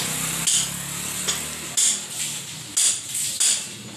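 Four sharp metal knocks and clanks, unevenly spaced, from tools and parts on a stripped-down Yamaha Mio M3 scooter engine. A low hum fades out about two seconds in.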